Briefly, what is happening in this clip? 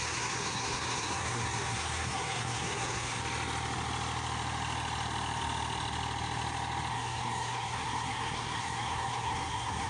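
Eicher tractor's diesel engine running steadily as the tractor works through deep paddy-field mud with a rotavator.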